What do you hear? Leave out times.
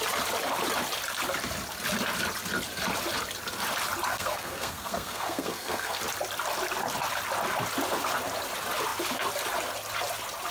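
Muddy water trickling and splashing while a hoe chops and scrapes through wet gravel and mud, with many small knocks and a few louder splashes.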